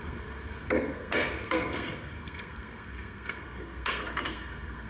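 Sharp metallic knocks and clinks: three about a second in, less than half a second apart, then another with a couple of smaller ones about four seconds in.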